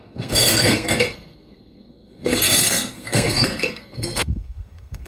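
Dishwasher racks and the dishes in them rattling and clinking as a goat clambers about on the wire racks. There are two spells of clatter, one about half a second in and a longer one from about two and a half seconds in.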